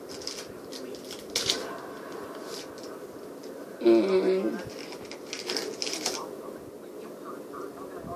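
Rustling, crinkling and light clicks of small medical supplies, gauze and wrappers being handled and picked up from a bedside tray. Just after four seconds in, a short voice-like sound, like a brief hum or murmur, is the loudest thing heard.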